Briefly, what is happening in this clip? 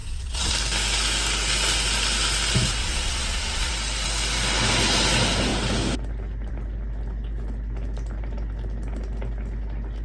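Chef's knife chopping a peeled onion on a wooden cutting board.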